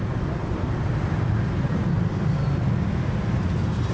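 Steady rumble of road traffic, swelling a little about two seconds in.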